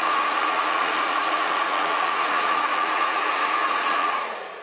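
Conair 3Q brushless hair dryer running, a steady rush of air with a high whine. It is switched off about four seconds in, and its pitch drops as it winds down.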